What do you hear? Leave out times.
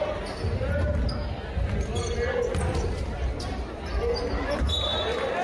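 Basketball dribbled on a hardwood gym floor, with repeated thuds, under continuous crowd chatter and shouts, echoing in the gymnasium.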